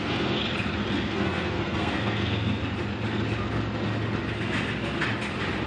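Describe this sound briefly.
Union Pacific double-stack container train's well cars rolling past: a steady rumble of steel wheels on the rails.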